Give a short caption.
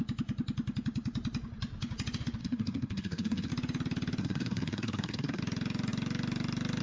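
Harbor Freight Predator single-cylinder engine on a minibike, idling.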